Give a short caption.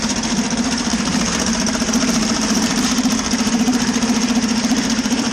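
Mercury 2.5 hp FourStroke single-cylinder outboard running in a water-filled test tank, its propeller churning the water.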